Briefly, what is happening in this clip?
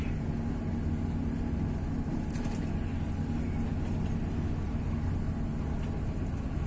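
Coach bus on the move.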